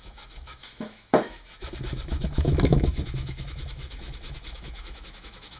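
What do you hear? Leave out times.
Hand scrubbing of carbon deposits inside a motorcycle cylinder head with a Scotch-Brite pad, a steady rubbing.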